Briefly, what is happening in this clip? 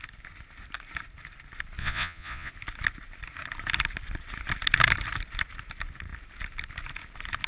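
Mountain bike rolling fast over a rough dirt trail: tyre rumble with constant irregular rattling and knocking of the bike over bumps, and a few harder jolts along the way.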